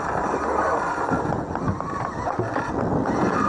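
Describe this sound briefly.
Open-water ambience from a small boat: a steady wash of water chop and wind noise, with irregular knocks and clicks against the hull.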